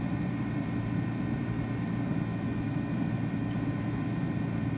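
Boeing 767-300ER's GE CF6 turbofan engines and airflow heard from inside the cabin while climbing out after takeoff: a steady deep drone with a few faint steady whines above it.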